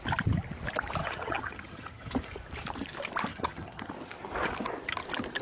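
Guava branch and leaves rustling and crackling as the branch is pulled down by hand, with scattered light knocks from a small boat on the water.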